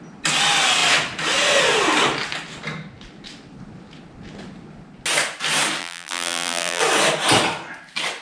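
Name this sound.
drill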